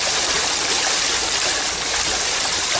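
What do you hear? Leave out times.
Fountain water splashing and trickling steadily.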